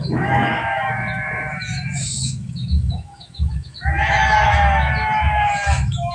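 A farm animal calling: two long, drawn-out calls of about two seconds each, a couple of seconds apart, over a steady low rumble. A short rustle comes near the end.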